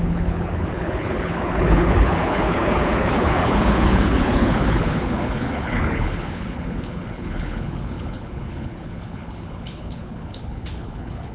長濱鄉公所, Changbin Township - Rain
Rain, In the Square, Traffic Sound, Birds singing, Raindrops sound
Zoom H2n MS+XY